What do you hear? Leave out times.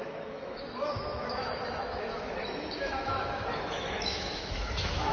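A basketball bouncing on a hardwood court in a large, echoing gym.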